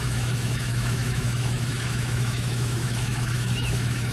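A steady low hum with an even hiss: the background noise of a slide's voice recording after the name has been read, with no words spoken.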